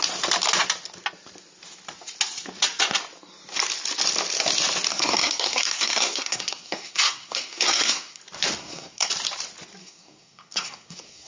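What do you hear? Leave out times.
Plastic shopping bags and cellophane packaging rustling and crinkling as groceries are handled and unpacked, in irregular stretches with a few short pauses.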